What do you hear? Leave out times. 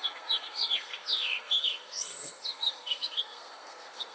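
House finch singing: four long, rapid warbling phrases of jumbled notes, some sweeping up high.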